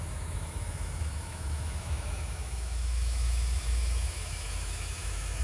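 Steady hiss of air escaping from an off-road boat-trailer tyre's valve as the tyre is let down, lowering its pressure for driving on sand. A low engine rumble runs underneath.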